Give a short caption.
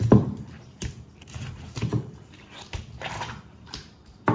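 Rapid, regular scraping strokes of a fish scaler stripping the scales off a red sea bream on a wooden cutting board.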